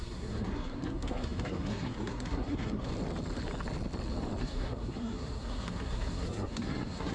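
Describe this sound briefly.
Mountain bike riding over a rough dirt trail: a steady rumble of tyres on the ground with constant rattling and clattering from the bike as it goes over bumps.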